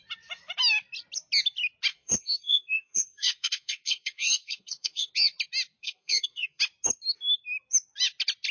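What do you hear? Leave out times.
Long-tailed shrike (cendet) singing a fast, varied stream of sharp chirps, rapid note trains and gliding whistles.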